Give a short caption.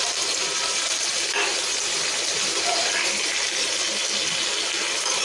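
Halved boiled eggs and masala sizzling steadily in oil on a flat dosa tawa. A metal spatula scrapes and taps on the pan now and then as the pieces are turned.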